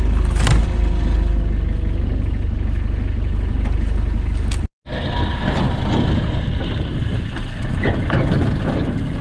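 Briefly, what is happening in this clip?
A farm vehicle's engine running with a steady low drone, with sharp cracks and scraping as pruned grapevine canes are pulled from the trellis wires.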